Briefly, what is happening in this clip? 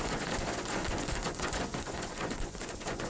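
Rain pattering on a stopped car's windshield and roof, heard from inside the cabin: a loud, dense hiss full of individual drop hits.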